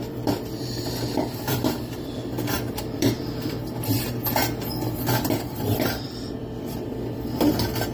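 Popcorn kernels popping in a popcorn machine's heated kettle: sharp, scattered pops about one a second, over the steady low hum of the running machine.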